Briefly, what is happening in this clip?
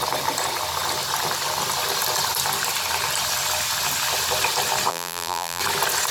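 Nimki, folded maida dough triangles, deep-frying in a pan of hot oil.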